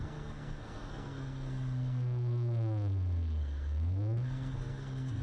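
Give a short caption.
In-car sound of a Mazda MX-5's 1.6-litre four-cylinder engine run hard on track, held at high revs with the pitch slowly climbing.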